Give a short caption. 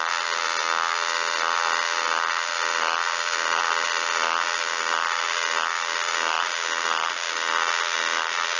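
Decapower ULTRAMIG pulse MIG welding arc on aluminium: a steady buzz with a regular throbbing beat.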